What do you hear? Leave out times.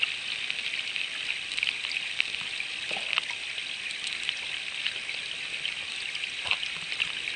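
Rushing river water heard underwater: a steady crackling fizz with scattered sharp ticks.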